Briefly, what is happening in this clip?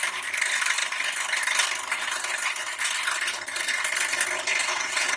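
Hydraulic press pump running with a steady whir and rattle while the ram presses a perforated plate down onto tomatoes.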